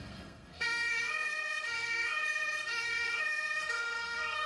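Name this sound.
siren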